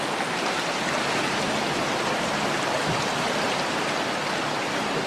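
Flowing river water: a steady, even rushing.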